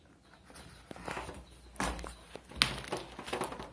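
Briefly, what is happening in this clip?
Packing tape on a cardboard box being cut with scissors and torn, with scraping and rustling of the cardboard.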